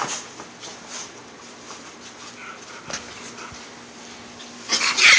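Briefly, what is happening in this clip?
Dogs at play: a few faint short sounds.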